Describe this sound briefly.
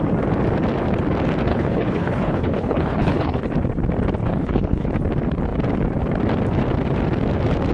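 Wind blowing across the microphone: a steady low rushing noise that fills the whole stretch.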